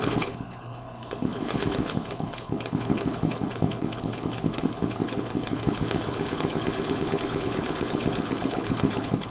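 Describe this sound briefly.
Sewing machine doing free-motion embroidery in a hoop.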